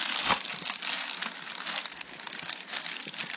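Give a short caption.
Clear plastic bags around the router's accessories, including the AC adapter, crinkling loudly as they are handled and lifted out of the box.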